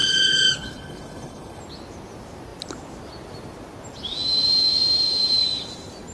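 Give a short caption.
Black woodpecker calling.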